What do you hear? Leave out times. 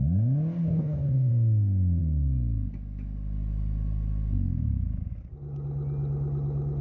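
A Nissan Altima 2.4-litre four-cylinder with an OBX racing exhaust is revved in quick blips, its pitch rising and falling.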